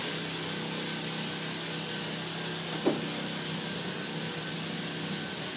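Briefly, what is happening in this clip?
Steady outdoor background hum and hiss with a faint mechanical drone.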